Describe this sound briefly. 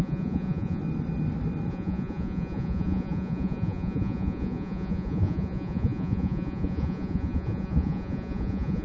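Cabin noise of an Airbus A319 heard from a window seat over the wing.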